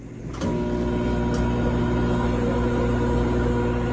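GE microwave oven switching on with a click about half a second in, then running with a steady electrical hum as it heats.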